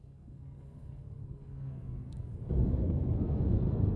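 Wind buffeting the camera microphone outdoors, a low rumble that swells gradually and jumps louder about two-thirds of the way in, over a faint steady low hum.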